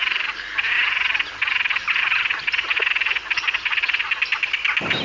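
Great crested grebes calling during their courtship display: a series of dry, rattling trills that break into a run of quick, separate clicks about two-thirds of the way through.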